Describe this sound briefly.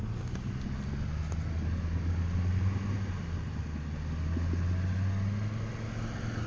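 Land Rover Defender Td5's five-cylinder turbodiesel engine working under load as the truck crawls up a steep off-road slope.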